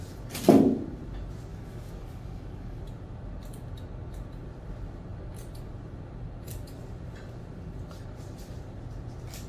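Grooming scissors snipping dog hair around the face: short, sharp clicks at irregular intervals. A loud bump about half a second in.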